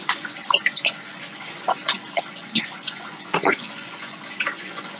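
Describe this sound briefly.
Scattered small clicks, ticks and rustles of hands handling thread, a paper clip and a tube of super glue at a table.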